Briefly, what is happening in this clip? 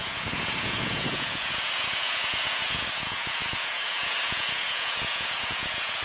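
Pressure washer spraying a jet of water against a rough concrete wall: a loud, steady hiss, with a low rumble coming and going a few times.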